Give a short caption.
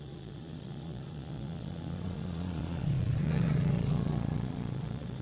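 A motorbike-drawn tuk-tuk passing along the road.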